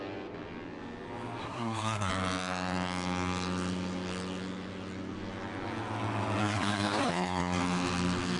Towcester, UK - british motorcycle grand prix 2022 ... moto three ...
british motorcycle grand prix 2022 ... moto three free practice one ... zoom h4n pro integral mics ... on mini tripod ...